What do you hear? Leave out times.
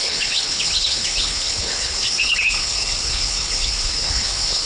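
A steady high-pitched insect drone.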